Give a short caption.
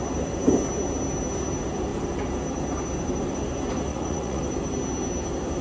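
Tumble dryer running steadily in the background with a faint high whine.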